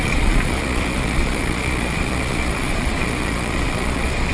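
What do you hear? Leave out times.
Wind rumbling on the microphone over the faint wash of water around a small plastic kayak drifting on open river water.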